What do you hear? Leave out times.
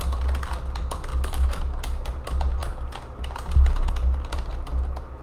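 Typing on a computer keyboard close to the microphone: irregular key clicks in bursts, with low thumps carried through the desk.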